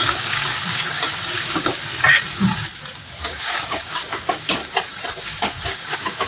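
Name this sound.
frying oil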